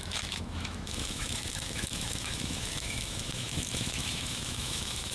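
Wood campfire burning and crackling quietly, with a few sharp pops from the burning logs.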